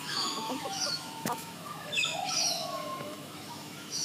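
Birds chirping and singing, faint, in short calls and gliding notes, with a single sharp click about one and a half seconds in.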